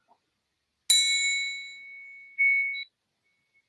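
A hand-held metal triangle is struck once about a second in and rings with several high, steady tones that slowly fade. The ringing swells briefly once more, then cuts off suddenly about three seconds in.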